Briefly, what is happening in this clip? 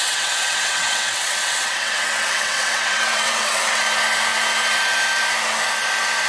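Revlon handheld hair dryer running steadily, blowing a rushing hiss of air with a thin steady whine and a low motor hum, drying a wet dog's coat.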